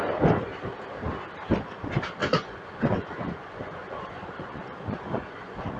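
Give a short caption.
Wheels of an Indian Railways express train's passenger coaches clattering over rail joints while running at speed, heard from aboard the train: a quick, irregular stream of clacks over a steady rumble, with a few louder bursts of clatter.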